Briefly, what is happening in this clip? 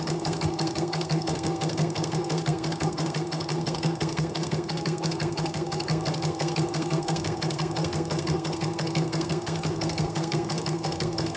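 CNY portable computerized embroidery machine stitching at a steady fast rhythm: needle clatter over a steady motor hum. It makes an extra noise as the hoop moves left and right, which the repairer puts down to a bent X-axis shaft.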